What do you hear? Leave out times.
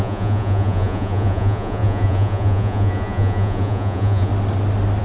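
Steady low hum with an even hiss over it: the background noise of the hall picked up through the microphone setup.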